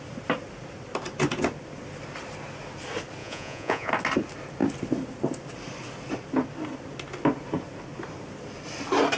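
Scattered clicks, knocks and short rustles of hands handling a laptop and its power cable on a table, with a longer rustle near the end.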